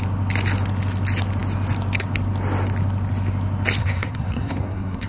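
Footsteps crunching through dry crop stubble and dead leaves, an uneven series of crackling steps over a steady low hum.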